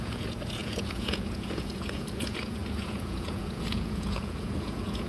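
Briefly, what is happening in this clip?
Goats biting and chewing fresh broad bean (fava) pods: a steady run of small crunching clicks.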